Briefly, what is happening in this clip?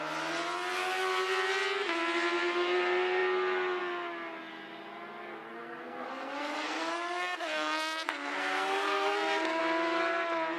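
Road-racing motorcycle engines at high revs passing on a circuit in three waves. The pitch climbs under acceleration and drops back at each gear change.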